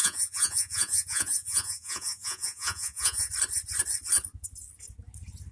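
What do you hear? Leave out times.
Hand file rasping back and forth on the tip of a 2.5 mm stainless steel wire, in quick even strokes with a few short pauses, sharpening the point of a hook.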